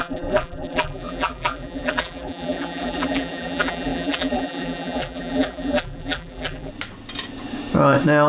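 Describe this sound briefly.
Hand hammer on a steel horseshoe at the anvil.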